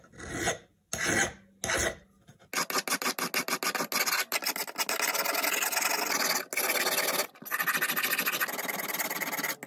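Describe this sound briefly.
Hand file rasping across the steel shaft of an old screwdriver in quick, repeated back-and-forth strokes.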